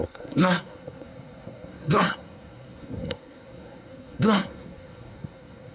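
A man's voice giving three short, loud shouts of "Dra!", about two seconds apart.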